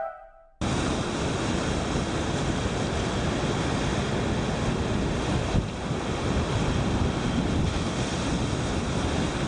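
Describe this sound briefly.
Sea surf breaking and washing over a rocky shore, a continuous dense rush of water with wind buffeting the microphone.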